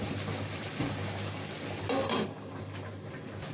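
Metal lid clattering onto a kadai of frying curry masala: a clatter at the start and two sharp metal knocks about two seconds in, after which the sizzle goes quieter.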